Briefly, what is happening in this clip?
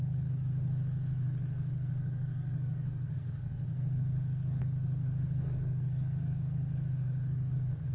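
Subaru Impreza STI's turbocharged flat-four running through an A.R.T. titanium aftermarket exhaust.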